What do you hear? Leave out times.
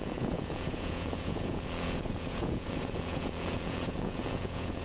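Wind buffeting the microphone over the steady running of a three-speed moped's small engine, cruising at an even speed.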